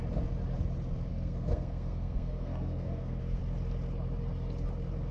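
Tractor engine running steadily, a low even hum with no change in revs.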